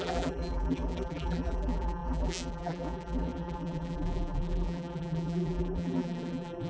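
Cabin running sound of a 1997 Hino Blue Ribbon HT (KC-HT2MMCA) two-step route bus with a 9.9-litre M10U diesel and five-speed rod-shift manual, driving along: a steady low engine drone with a faint steady high whine, and a few clicks and rattles about a half to two and a half seconds in.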